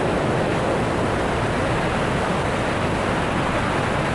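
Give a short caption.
Ocean surf: a steady, even rush of breaking waves.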